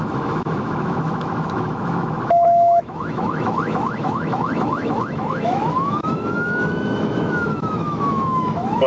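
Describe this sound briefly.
Police car siren on a pursuing Dodge Charger patrol car, heard from inside the car over engine and road noise.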